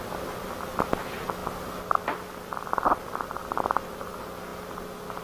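Steady low electrical hum under irregular crackling and clicking: glitchy, distorted-recording audio.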